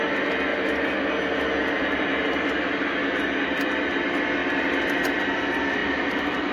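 Lionel O-gauge autorack cars rolling past on the track with a steady rolling roar of metal wheels on rail, and faint scattered clicks over the rail joints.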